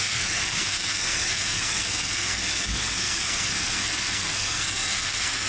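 Cabbage and bell peppers sizzling steadily in a wok over a high flame, their released water cooking off.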